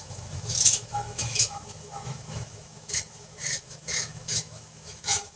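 Kitchen knife peeling a potato by hand: faint, irregular short scraping strokes of the blade, about two a second.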